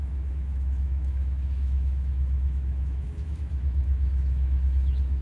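A steady low rumble, with rain falling.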